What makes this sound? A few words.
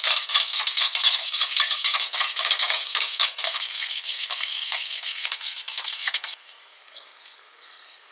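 stirring pan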